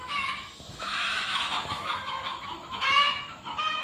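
Chickens clucking, a run of short, rough calls one after another.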